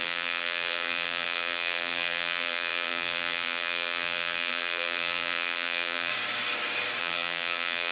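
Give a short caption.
Coffee roaster running: a steady rushing hiss from its drum and fan.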